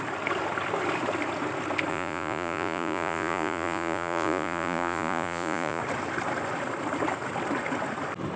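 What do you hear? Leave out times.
Steady rushing water noise with faint scattered ticks.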